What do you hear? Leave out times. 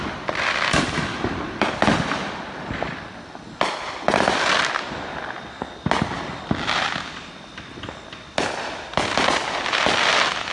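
Neighbourhood consumer fireworks going off.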